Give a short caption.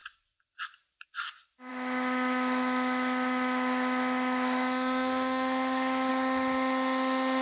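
A file rasping across a small turned wooden knob in a run of short strokes.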